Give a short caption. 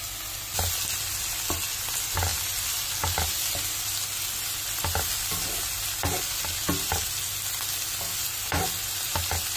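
Chopped leeks sizzling in olive oil in a granite-coated pan.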